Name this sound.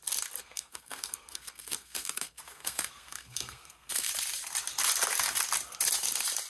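plastic bag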